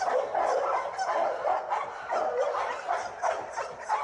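Several pit bull-type dogs barking and yipping in quick, overlapping calls.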